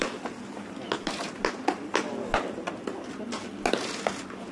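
Baseballs smacking into leather catcher's mitts: a string of sharp, separate pops at irregular intervals, several pitchers throwing at once, a few coming two in quick succession.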